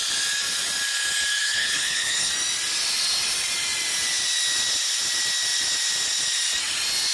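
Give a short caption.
Handheld electric polisher running continuously with its pad pressed on car windscreen glass, working polishing compound to remove deep scratches. The steady motor whine sags in pitch and recovers a few times through the run.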